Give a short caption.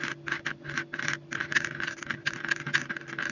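A palette knife stirring and smearing thick wet paint on a textured mat.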